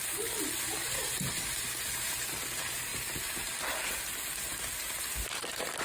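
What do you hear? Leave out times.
Egg, ham and cherry tomato omelet sizzling steadily in a frying pan.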